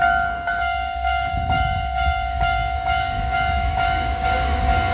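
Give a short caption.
The tail of a passing train rumbles past.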